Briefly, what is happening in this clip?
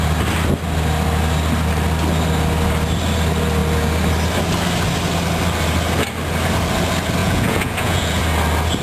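Diesel engines of a Komatsu PC200 hydraulic excavator and a SANY rotary drilling rig running steadily, a deep continuous drone with a few brief knocks.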